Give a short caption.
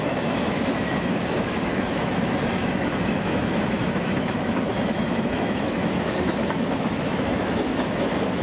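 Freight train cars rolling steadily past, steel wheels clattering over the rail joints, with a faint high wheel squeal at times.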